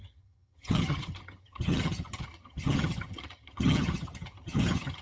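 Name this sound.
motorcycle engine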